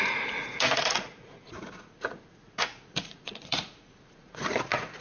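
A series of light, sharp clicks and taps from a folded cardstock box being handled on a table: a quick cluster about a second in, then single taps spread apart.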